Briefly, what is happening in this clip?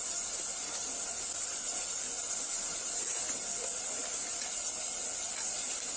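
Close-miked chewing with the mouth closed on small green fruit wrapped in a leaf: a few faint, short crunches and clicks.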